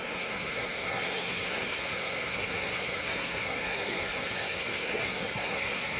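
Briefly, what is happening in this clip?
Steady hiss of a large iron wok of curry cooking over a gas burner fed from a cylinder, swelling louder a few times.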